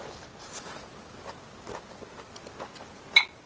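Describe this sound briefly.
Close-miked eating sounds.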